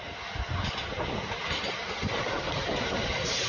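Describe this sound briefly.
Kintetsu electric train passing close by, with uneven low thumps.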